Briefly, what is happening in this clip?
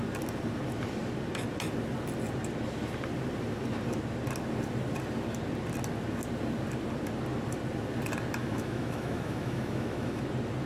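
Light scattered ticks and clicks of a metal-nibbed quill pen touching the glass panel and the rim of the enamel jar, about a dozen spread irregularly, over a steady low background hum.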